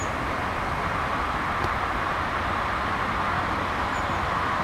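A football kicked once, a single sharp thud near the end, over a steady background hiss with a few faint high chirps.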